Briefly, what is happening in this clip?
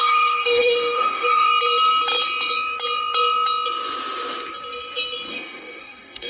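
A cowbell on grazing cattle ringing in irregular bouts as the animal moves.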